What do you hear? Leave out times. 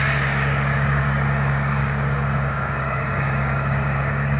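Diesel farm tractor engine running steadily under load while it drags a tine cultivator through dry soil. It grows gradually quieter as the tractor pulls away.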